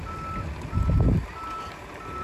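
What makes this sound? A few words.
reversing alarm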